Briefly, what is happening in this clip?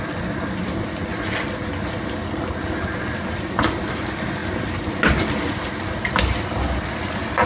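A black utensil stirring thick creamy tomato sauce with shrimp and lobster pieces in a nonstick frying pan, with a steady low sizzle from the sauce heating toward a boil. About six light knocks sound where the utensil hits the pan.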